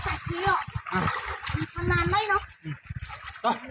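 Stream water splashing as a duck is grabbed and struggles in shallow water, with short shouted voices and calls over it and one loud sudden splash or hit near the end.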